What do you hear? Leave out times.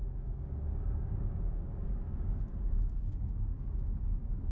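A car driving: a steady low rumble of engine and tyre noise.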